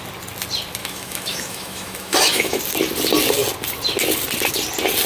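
Metal spoon stirring and scraping chilies, shallots and garlic around a hot wok while they dry-roast, heard as a light hiss with scattered clicks and knocks. It starts suddenly about two seconds in, after a quiet start.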